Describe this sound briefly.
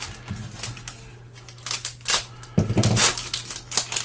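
Foil trading-card pack being torn open and crinkled by hand: irregular crackling rustles of the foil wrapper, over a faint steady hum.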